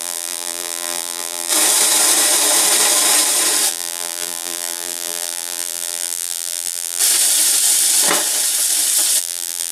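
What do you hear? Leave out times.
Meat sizzling on a small gas-fired grill with the burner hissing.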